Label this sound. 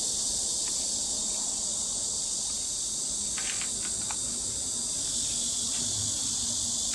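insects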